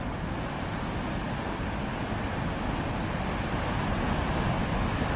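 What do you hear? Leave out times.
Pacific surf breaking on a rocky shore below a cliff: a steady roar of waves that slowly grows louder, with wind buffeting the microphone.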